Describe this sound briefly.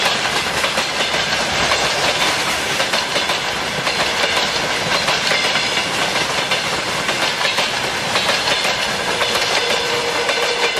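Freight train wagons rolling past close by, a steady loud rumble and rattle of steel wheels on the rails with a clickety-clack over the rail joints.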